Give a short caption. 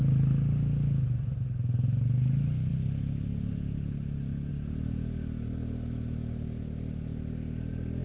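A Polaris Sportsman 450 H.O. ATV's single-cylinder engine riding past on a sandy trail. Its pitch rises and dips repeatedly with the throttle.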